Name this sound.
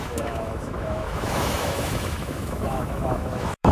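wind and water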